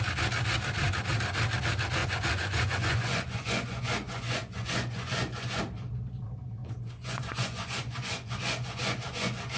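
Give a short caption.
An onion being grated by hand on a stainless steel box grater into a wooden bowl: rapid rasping strokes.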